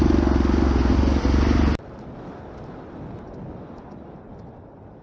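Yamaha sport motorcycle engine idling loudly close to the microphone, with a steady pulsing note. It cuts off abruptly about two seconds in, giving way to quieter wind and road noise from a motorcycle under way, which fades.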